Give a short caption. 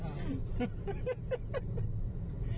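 Steady low road and engine rumble inside the cabin of a moving Honda Amaze.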